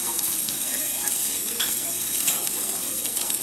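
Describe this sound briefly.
Pork belly (samgyeopsal) sizzling steadily as it grills, with a few sharp clicks now and then.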